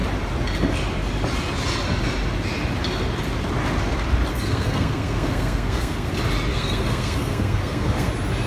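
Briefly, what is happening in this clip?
Steady din of a large, busy airport lounge: a low rumble under an even wash of noise, with scattered light clicks and clatter.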